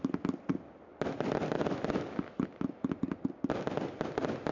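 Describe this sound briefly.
Broekhoff 'F.U. (Fireworks University)' 144-shot firework cake firing: rapid, dense volleys of launch thumps and sharp bangs that run almost without a break.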